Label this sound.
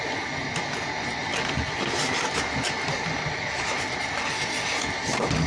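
scissors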